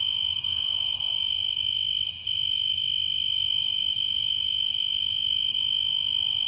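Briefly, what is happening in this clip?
Steady insect chorus, crickets trilling without a break.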